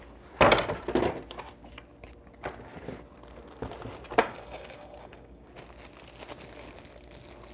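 Clear plastic bag crinkling as it is handled around a wrapped plaque, loudest about a second in, then a few light scattered rustles and clicks.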